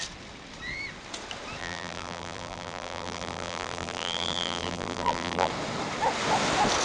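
Ocean surf washing onto a beach, its rush swelling louder toward the end, with a few short high calls over it.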